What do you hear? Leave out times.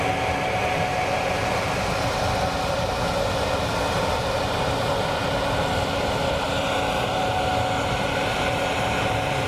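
Gleaner S96 combine harvesting soybeans, its engine and threshing machinery running steadily under load: a constant rushing noise with several steady whines over it.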